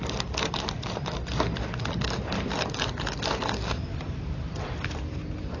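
Match heads being crushed to powder under a sheet of paper, ground with a small glass vial against a steel tabletop: a fast run of crunching and scraping that stops about four seconds in. Paper handling and a few light clicks follow.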